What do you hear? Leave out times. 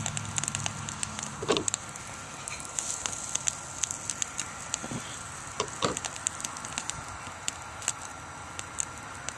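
Wood fire crackling and popping in a BioLite CampStove, with a steady faint high whine from the stove's fan.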